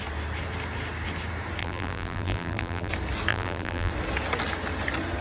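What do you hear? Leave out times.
A low, uneven rumble with a few faint clicks: wind and handling noise on a handheld phone microphone.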